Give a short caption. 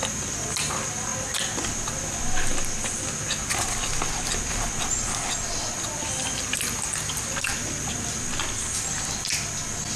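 Close-up mouth sounds of a person biting into and chewing a slice of cheesy pizza.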